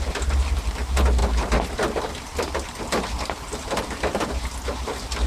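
Rain dripping and pattering: scattered irregular small ticks over a steady low rumble.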